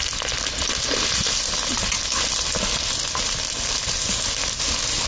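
Chopped onions frying in hot oil in a steel kadai, a steady sizzle with many small crackles, as more onion is tipped into the pan.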